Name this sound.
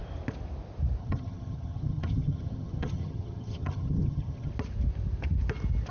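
basketball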